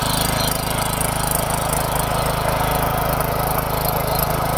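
Mini power tiller's 220 cc engine running steadily under load while its rotary tines dig through soil and weeds, a constant engine hum under a rough churning of earth and blades.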